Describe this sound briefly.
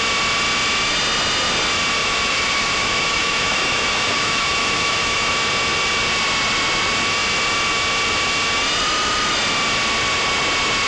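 Blade 120 SR micro RC helicopter's electric motor and rotor, heard from a camera mounted on the helicopter.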